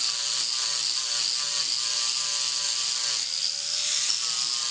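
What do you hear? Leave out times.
Angle grinder with a flap sanding disc running against a fiberglass hull patch, smoothing the edges of the mat into the existing glass.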